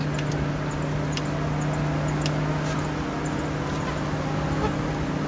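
Small birds chirping in short, high, scattered notes over a steady low hum.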